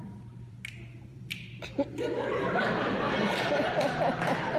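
Audience laughing and chuckling. The laughter swells up about two seconds in, after a few faint clicks.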